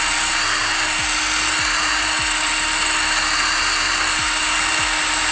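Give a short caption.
Cordless drill running as it bores a hole through the plastic housing of an LED bulb.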